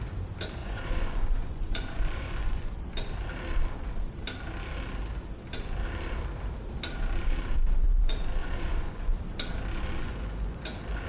ratingen, kirche peter + paul, dicke märch
aufnahme im glockenturm miitags, glockenläuten der dicken märch (glockennmame), beginn mit kettenantrieb der glocke
- soundmap nrw
project: social ambiences/ listen to the people - in & outdoor nearfield recordings
marktplatz, katholische kirche peter + paul